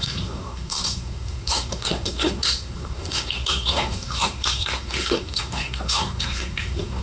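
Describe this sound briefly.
Close-up chewing of chewy cooked squid.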